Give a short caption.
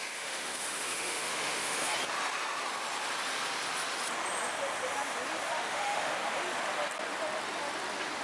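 Busy city avenue street ambience.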